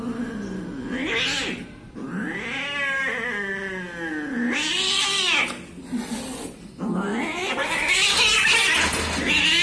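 Cats caterwauling in a territorial standoff: long, drawn-out, wavering yowls that rise and fall in pitch, with a short break about seven seconds in, then louder and harsher yowling to the end.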